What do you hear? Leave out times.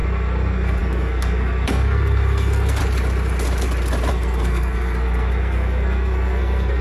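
A vehicle engine idling steadily.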